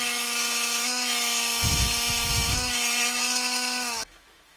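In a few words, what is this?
disc sander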